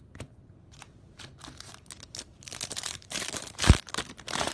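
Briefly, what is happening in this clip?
A few light clicks of cards being handled.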